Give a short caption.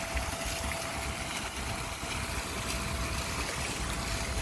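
Wind rumbling on the microphone over an even water hiss.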